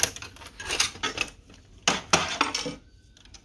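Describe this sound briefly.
A screwdriver and gloved hands clicking and clattering against the metal and plastic frame of an opened HP Color LaserJet printer during disassembly.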